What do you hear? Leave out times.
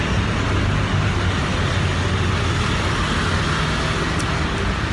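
Steady city traffic noise: a constant rumble of passing road vehicles.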